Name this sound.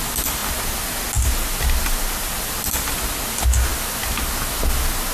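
computer keyboard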